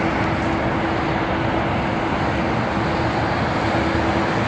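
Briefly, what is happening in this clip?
Steady wash of distant city traffic noise with a constant low hum running through it.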